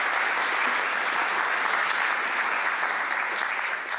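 Audience applauding, a dense steady clapping that dies away at the very end.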